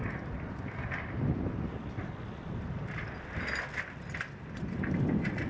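Wind buffeting the microphone in uneven gusts over a low rumble from an approaching small push boat's engine.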